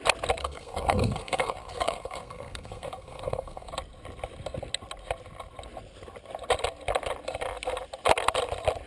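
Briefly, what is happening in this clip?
Irregular scraping, rustling and knocking of an airsoft player crawling over sand and pushing through dry brush, with gear and rifle brushing against the gun-mounted camera.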